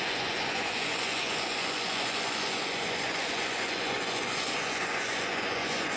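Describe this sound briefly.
Oxy-fuel torch flame hissing steadily while brazing a steel key strip.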